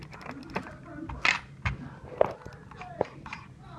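Scattered light clicks and taps from a new computer mouse being handled over its packaging.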